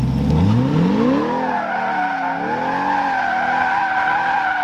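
Car engine revving up and down while the tyres squeal steadily through a drift. It starts suddenly at full level, and the engine pitch climbs over the first second or so, then dips and rises again.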